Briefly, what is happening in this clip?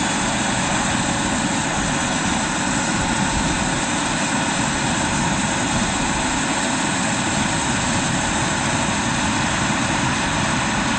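Model turbine engine of a Vario MD600N radio-controlled scale helicopter running, a steady jet whine over the rush of the spinning rotor. The high whine drifts slightly lower.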